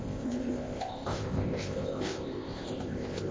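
Footsteps of a group on cave stairs, irregular short knocks about every half second to second, over a steady background of people's murmuring voices.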